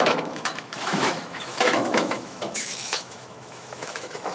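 Rummaging through items in a dumpster: irregular rustling, scraping and knocking of objects being picked up and moved.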